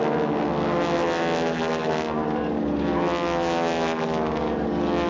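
Radial engines of Boeing-Stearman biplanes flying aerobatics overhead, a loud steady propeller drone whose pitch wavers slightly as the planes manoeuvre.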